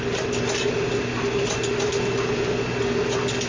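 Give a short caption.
Haircutting scissors snipping wet hair cut over a comb.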